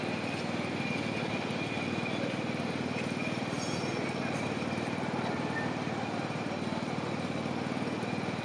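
Steady low rumble of city street traffic and trams running on the street-level tram tracks, with no distinct single events.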